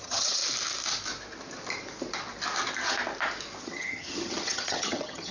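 Crunching bites into a wafer cone filled with aerated white chocolate, in short crisp bursts with a few sharp cracks, along with rustles of its plastic wrapper.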